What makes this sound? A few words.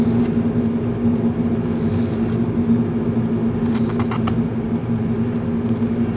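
hum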